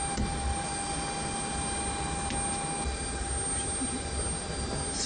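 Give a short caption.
A steady electrical hum of aircraft cockpit equipment and fans, with a few sharp clicks as circuit breakers on an Airbus A320 cockpit breaker panel are pulled.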